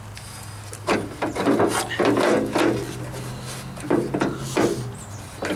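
Metal door latch assembly knocking and scraping against the steel shell of a Jeep Wrangler YJ half door as it is worked into place, a series of irregular clanks. A low steady hum runs underneath and stops about four and a half seconds in.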